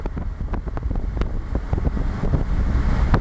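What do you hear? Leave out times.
Wind rushing over a microphone held out of a moving car's window, together with tyre and road noise.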